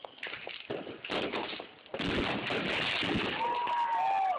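Aerial fireworks exploding: scattered bangs and crackles, then from about two seconds in a dense, continuous crackling barrage, with a brief falling whistle near the end.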